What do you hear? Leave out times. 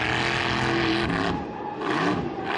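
Formula Offroad buggy's engine revving hard on a steep sand hill climb, its pitch rising and falling with the throttle.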